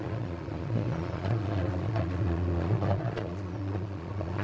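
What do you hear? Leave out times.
JCB 3DX backhoe loader's diesel engine running steadily under hydraulic load, swelling louder at intervals as the arm digs, swings and dumps. Scattered knocks and rattles of soil and stones dropping into a steel tractor trolley.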